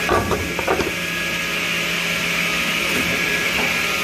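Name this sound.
edge banding machine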